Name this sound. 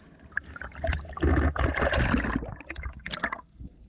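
water splashing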